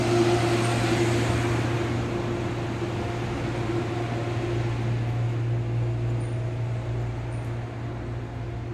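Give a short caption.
Steady hum of the air-conditioning and onboard equipment of an MTR Airport Express CAF-built train standing at the platform with its doors open.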